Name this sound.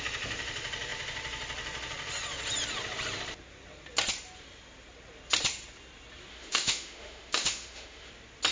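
electric drill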